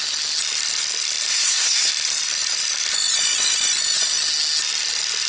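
Paintbrush bristles scratching along a bare wooden post as wood stain is brushed on, in a run of close strokes.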